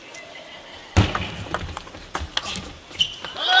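Table tennis ball struck by rackets and bouncing on the table during a short rally: one sharp, loud knock about a second in, then a few fainter clicks.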